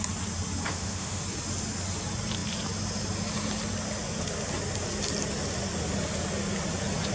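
Steady low hum of a running motor under a constant high insect-like hiss, with one sharp click about a third of half a second in.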